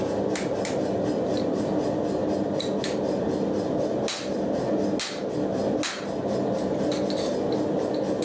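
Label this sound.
power hammer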